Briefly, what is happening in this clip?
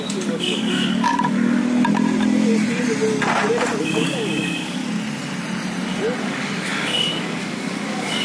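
Street traffic rumbling, with short vehicle horn toots now and then and background voices.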